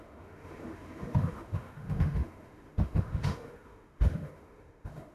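Computer keyboard typing: a run of short, irregular key clicks, about ten in all, starting about a second in.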